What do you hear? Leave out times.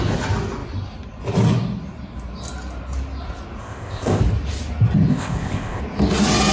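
Cordless drill-driver driving screws through metal telescopic drawer slides into an MDF cabinet side.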